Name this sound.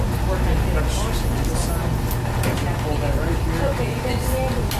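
crutches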